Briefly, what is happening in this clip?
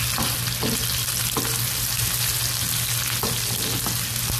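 Sliced onions frying in hot oil in a nonstick pan: a steady sizzle with frequent small pops and crackles, and the clicks of a spatula as the onions are stirred.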